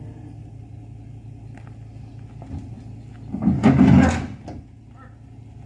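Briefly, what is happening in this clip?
Vehicle engine idling steadily.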